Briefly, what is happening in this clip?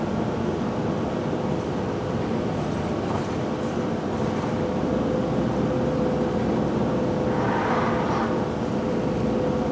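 A municipal transit bus running, heard from inside the passenger cabin: steady engine and road rumble with a constant hum.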